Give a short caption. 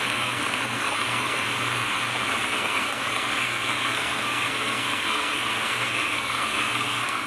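Electric food processor motor running steadily while almeirão (chicory) leaves are pushed down its feed tube and chopped.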